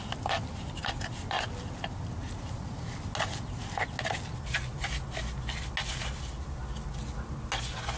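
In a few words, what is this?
clay pots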